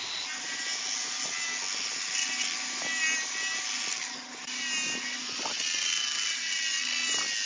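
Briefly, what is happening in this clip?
Wood lathe spinning an epoxy resin vase while a handheld rotary sander with a foam pad is pressed against it, the sander's whine wavering as it works. Later there is a steadier hum of the lathe.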